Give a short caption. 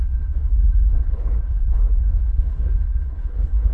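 A few light taps on a laptop's keys.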